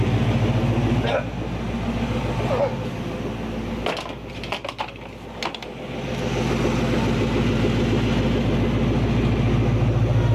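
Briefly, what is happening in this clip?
Car engine idling steadily.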